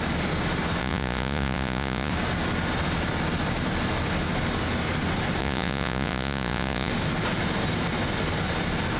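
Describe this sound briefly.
Heavy industrial machinery running with a loud, steady rumble.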